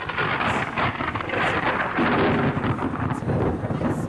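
Loud, continuous rumbling rush of noise like thunder with rain, starting abruptly.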